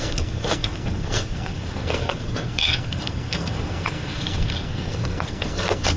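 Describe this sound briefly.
Close-up eating sounds of a person biting and chewing pickled raw shrimp: irregular mouth clicks and smacks.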